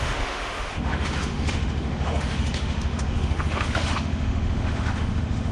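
Footsteps splashing and sloshing through ankle-deep water on a coral reef flat. A steady low motor hum starts about a second in and carries on under the splashes.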